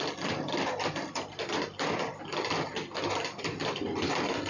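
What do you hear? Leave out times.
Rain falling, its drops striking nearby hard surfaces in a dense, irregular stream of ticks that keeps up throughout.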